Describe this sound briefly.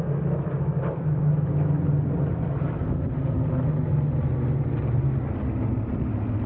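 A formation of eleven Spitfires flying past overhead, their Rolls-Royce Merlin and Griffon V12 piston engines blending into one loud, steady drone.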